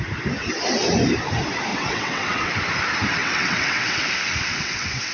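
Sea surf breaking on a pebble beach: a wave crashes about half a second in, followed by a long hissing wash of foaming water over the stones that slowly eases off.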